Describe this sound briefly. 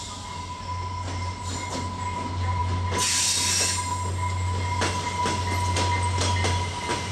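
Passenger train arriving, led by an F40PH-2 diesel locomotive.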